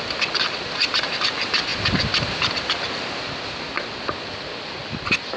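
A spoon stirring thickening slime in a small bowl: a quick run of small, irregular clicks and sticky squelches that thins out over the second half.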